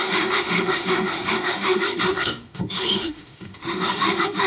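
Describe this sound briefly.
A spoon scraping and stirring against the bottom of a metal cooking pot as onions and garlic are fried in oil.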